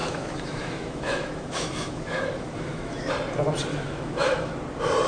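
A weightlifter taking a series of short, forceful breaths, roughly one a second, while setting up for a near-maximal clean and jerk.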